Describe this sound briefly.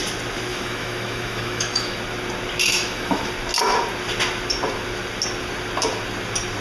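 Hand wrench clicking and clinking on the rear-cover bolts of a MerCruiser Bravo sterndrive upper unit as they are worked loose: scattered irregular ticks.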